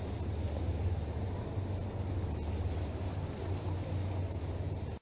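Steady low rumble of a tug-barge under way close by, mixed with churning water and wind on the microphone. The sound cuts off abruptly about five seconds in.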